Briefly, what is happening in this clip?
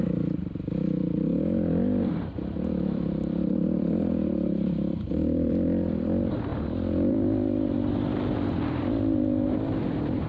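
Dirt bike engine running under way, its pitch rising and easing with the throttle, with occasional knocks and clatter from riding over rough ground. The engine runs strongly, which the rider puts down to a freshly changed spark plug.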